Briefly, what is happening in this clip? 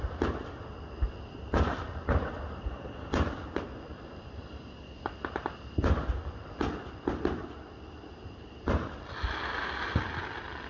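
Aerial fireworks shells bursting in an irregular series of sharp bangs, several in quick clusters.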